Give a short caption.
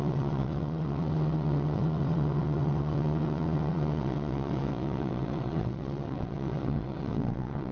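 Steady cabin noise of a car cruising at highway speed: tyre and road noise with a low, even engine hum.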